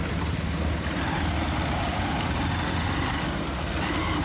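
Motorcycle engine running steadily while riding over a rough, potholed mud road, with wind and road noise on the microphone.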